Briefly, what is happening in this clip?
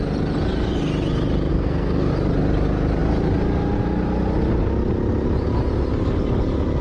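Go-kart engine running hard, its pitch rising on the straights and falling into the corners.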